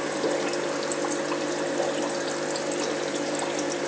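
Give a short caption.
Aquarium water trickling and splashing steadily, with faint drip-like ticks now and then, over a steady hum from the tank's running equipment.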